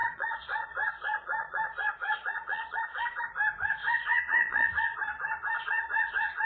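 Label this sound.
magpie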